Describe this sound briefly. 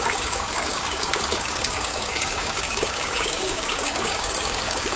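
Many thin streams of water falling from perforated PVC pipes into a fish pond, a steady trickling and splashing with small ticks of drops throughout.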